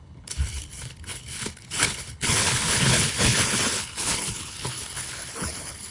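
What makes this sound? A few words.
plastic glove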